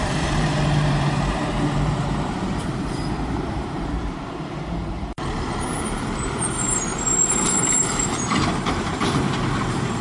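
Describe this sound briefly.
Autocar WX64 refuse truck with an Amrep automated side-loader arm working: the engine runs under hydraulic load as the arm lifts and dumps a yard-waste cart.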